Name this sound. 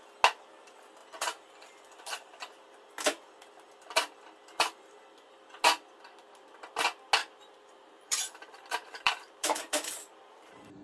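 scrap metal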